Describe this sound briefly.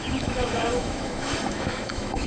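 Softball bat fouling off a pitch.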